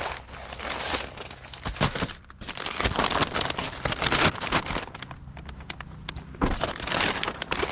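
Brown paper bag rustling and crinkling as it is handled and carried, with scattered knocks and clothing and handling noise, over a steady low hum.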